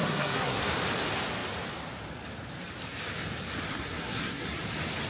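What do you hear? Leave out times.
Sea waves breaking on the shore.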